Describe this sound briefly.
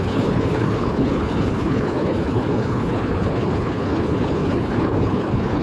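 Steady rushing of a fast-flowing river, a constant deep wash of water.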